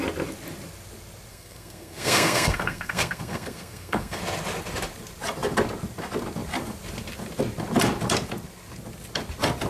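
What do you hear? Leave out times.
Irregular knocks, scrapes and rustles of someone handling a fiberglass fish rod and feeding it down through a drilled hole in the attic floor into a wall's stud bay.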